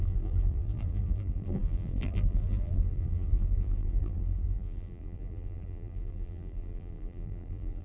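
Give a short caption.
Four-by-four's engine running as it drives over a rough dirt track.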